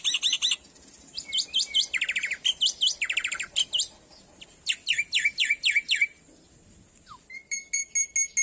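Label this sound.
myna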